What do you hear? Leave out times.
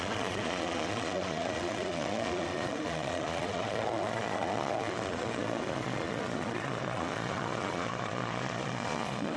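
F-35A Lightning II jet running on the ramp: a loud, steady roar with whining tones over a low drone.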